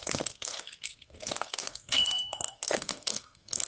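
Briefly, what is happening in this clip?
Wood campfire burning, crackling with many irregular sharp pops and snaps, with stretches of soft hissing.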